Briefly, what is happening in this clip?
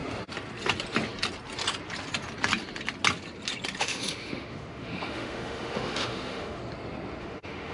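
Plastic trash bags rustling and crinkling as a gloved hand digs through garbage in a dumpster, with many short crackles, clicks and knocks.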